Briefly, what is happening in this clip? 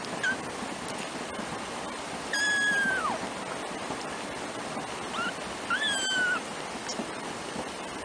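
Three-week-old kittens mewing: four thin, high mews, a short one.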